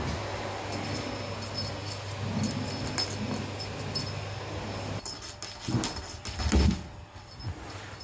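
A cat playing with a feather toy on a wooden floor: scattered small clicks and rustles, with one louder thump a little past the middle.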